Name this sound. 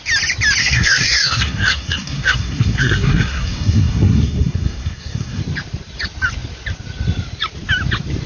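oriole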